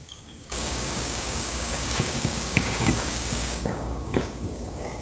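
A steady hiss for about three seconds that starts and stops abruptly, followed by a few faint clicks of small clamps being set along a rubber-and-felt beltline weatherstrip.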